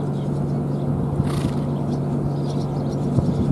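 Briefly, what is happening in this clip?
Pair of carriage horses moving over turf, drawing a four-wheeled carriage: soft, scattered hoofbeats and carriage noise over a steady low hum.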